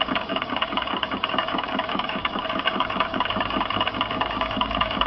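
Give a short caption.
Homemade tin-can walking beam Stirling (hot-air) engine with a diaphragm in place of a piston, running on its burner: a quick, even mechanical clatter.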